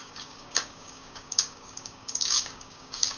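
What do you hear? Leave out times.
Small round snack containers being handled and opened on a table: scattered clicks and taps of lids and crinkling, tearing rustles of seals and packaging.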